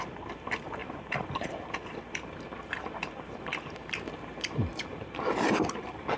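Close-up eating sounds: a person chewing hot pot food, with many small mouth clicks and smacks. A loud slurp comes about five and a half seconds in.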